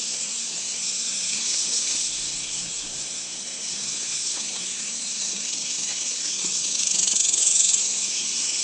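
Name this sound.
insects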